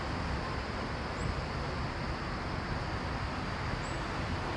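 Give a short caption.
Steady road traffic noise.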